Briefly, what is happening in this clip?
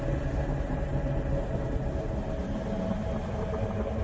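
A steady low rumble with a faint hum, like a vehicle running.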